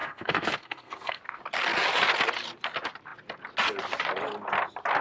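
A large sheet of stiff brown paper being handled and folded close to the microphone: a run of sharp crackles and rustles, with a longer, denser rustle about two seconds in.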